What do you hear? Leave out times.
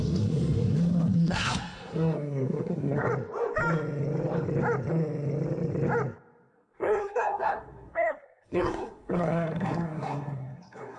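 Dogs barking and growling loudly in irregular bursts separated by short pauses, with low drawn-out growls under the barks in the longer stretches.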